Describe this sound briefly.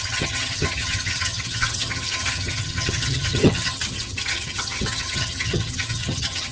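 Hot cooking oil sizzling steadily in a large pot on the stove, with soft dull handling thumps as chicken is coated in flour.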